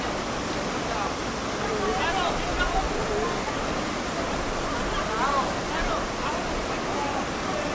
Český Krumlov, Tschechische Republik, Baustelle & kenternde Boote - baustelle & kenternde boote
Český Krumlov, Baustelle & kenternde Boote
Český Krumlov, Czech Republic